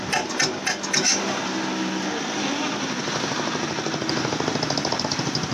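Old Belarus tractor's diesel engine running rough after long disuse, smoke puffing from its exhaust stack, with several loud sharp knocks in the first second and a half and a fast rhythmic clatter near the end.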